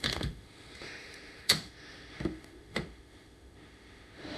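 Handling noise from a shrink-wrapped DVD box set: about four light knocks and clicks as the plastic case is turned over and set on the table, the loudest a little under one and a half seconds in, with soft rustling of the plastic wrap between them and near the end.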